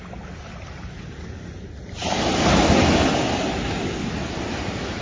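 A sea wave breaking and washing up the beach around a wader's legs. It starts suddenly about two seconds in, surges to its loudest and slowly fades as the water runs out. Wind rumbles on the microphone throughout.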